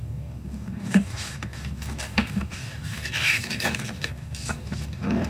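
Paper pages of a hardcover picture book being turned by hand: soft rustling and a few light ticks as the pages are handled and flipped. A steady low room hum runs underneath.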